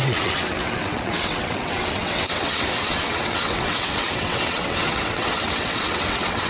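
Plastic bag crinkling and rubbing as a hand inside it works tikka masala powder into raw chicken in a steel bowl, over a steady outdoor hiss.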